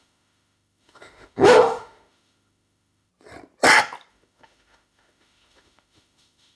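Young grey pit bull-type dog barking twice: two short, loud barks about two seconds apart.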